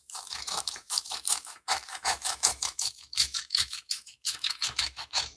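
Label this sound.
fried food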